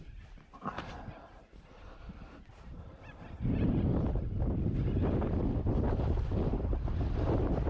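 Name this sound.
wind noise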